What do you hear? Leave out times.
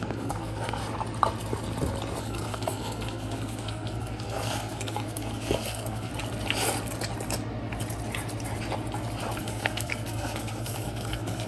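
Rottweiler puppy eating and licking from a stainless steel Yeti dog bowl: many small clicks and clinks of tongue and teeth on the metal.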